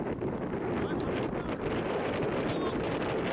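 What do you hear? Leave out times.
Steady wind noise on the microphone, a dense low rumble throughout.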